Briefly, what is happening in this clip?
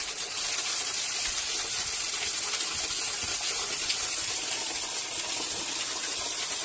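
Steady rushing water noise that runs on without a break, with a few faint clinks or ticks over it.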